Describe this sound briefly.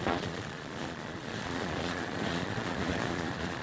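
Wind rushing over the microphone of a rider on a moving Suzuki scooter, mixed with the scooter's running engine and road noise. It stays steady, with a few brief louder gusts.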